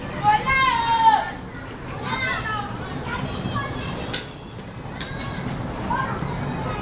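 Children's high-pitched voices calling and chattering in a small room, with a couple of sharp clicks about four and five seconds in.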